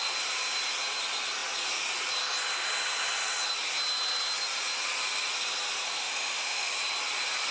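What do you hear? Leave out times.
Handheld hair dryer running steadily, blowing air onto hair, with a constant high whine over the rush of air.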